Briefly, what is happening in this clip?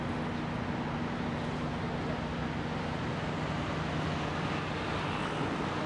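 Steady roadside traffic noise, with vehicles passing by and swelling now and then, over a steady low hum.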